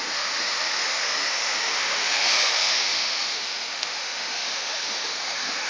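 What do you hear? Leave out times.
Sea surf breaking on the shore.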